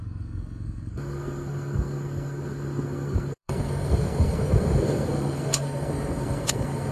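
Boat engine running steadily while under way, a constant hum with water rushing past the hull. Three sharp knocks come near the end.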